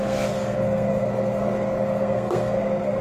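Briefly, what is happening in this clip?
Steady electrical hum of a running household appliance.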